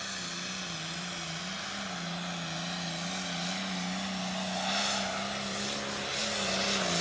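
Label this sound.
tractor engine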